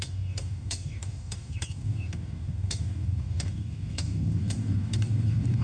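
Ducklings peeping faintly, with many short sharp clicks. Under them runs a steady low engine hum that grows louder toward the end.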